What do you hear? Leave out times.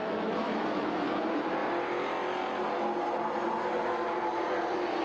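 A pack of racing stock cars running hard around the oval, several engine notes overlapping in one continuous drone.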